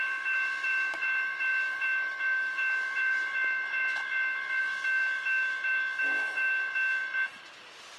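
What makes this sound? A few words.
crossing bell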